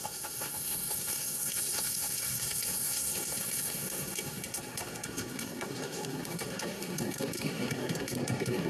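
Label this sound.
steam locomotive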